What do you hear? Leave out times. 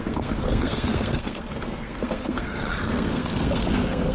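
Mountain bike riding down a dirt trail: knobby tyres rolling over dirt and dry leaves, with the bike knocking and rattling over bumps and wind rumbling on the camera microphone.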